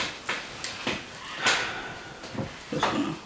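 A string of light clicks and taps from handling a small jar and a hair brush, with one sharper click about one and a half seconds in.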